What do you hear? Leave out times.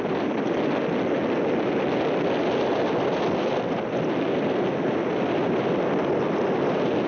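Steady rushing of wind and water aboard a moving river cruise boat, with no distinct engine note.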